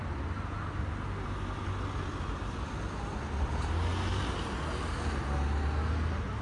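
Street traffic: car engines and tyres rumbling, louder for a couple of seconds about three and a half seconds in as a car drives past.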